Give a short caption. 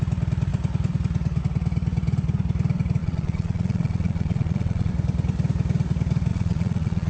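Lifan 125cc single-cylinder four-stroke engine in a Honda SL70 minibike idling steadily as it warms up after its first start of the day.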